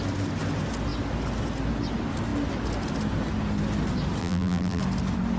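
Steady outdoor background noise with a low hum that grows louder in the second half, and a few faint clicks.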